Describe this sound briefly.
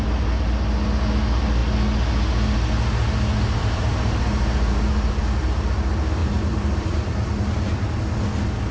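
Freight train passing, with diesel locomotive engines humming low and steady over the rumble of the rail cars.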